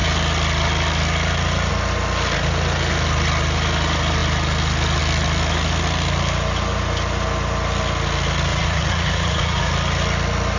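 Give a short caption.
Vermeer stump grinder's engine running at work while its cutter wheel grinds into a stump.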